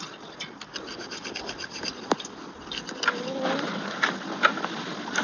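Rapid, rhythmic scraping strokes from hand work, with scattered clicks. A short wavering tone sounds a little past halfway.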